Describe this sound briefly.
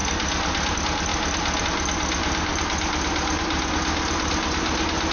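1948-style Farmall Cub tractor's small four-cylinder flathead engine running steadily, freshly rebuilt with new piston rings and bearings.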